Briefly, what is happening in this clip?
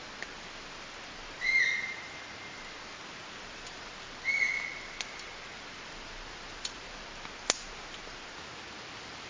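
Sika deer calling.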